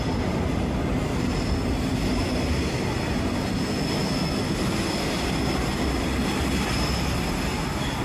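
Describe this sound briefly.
Steady city street noise: a constant low rumble of traffic.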